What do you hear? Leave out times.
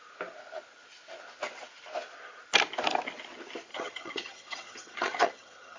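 Handling noise from a 1/10-scale RC truggy being lifted and turned by hand: rustling and light plastic clicks and knocks.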